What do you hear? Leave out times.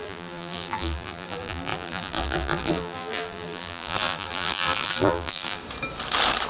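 Plastic cling film crinkling and tearing in scattered short bursts as it is handled over a glass bowl of bread dough.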